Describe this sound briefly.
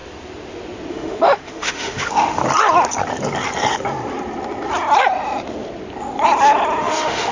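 Two dogs, a Polish Lowland Sheepdog and a schnauzer, playing in deep snow.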